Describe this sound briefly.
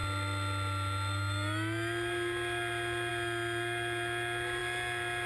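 The ParkZone Icon A5 RC seaplane's brushless electric motor and pusher propeller running, heard close up from the onboard camera.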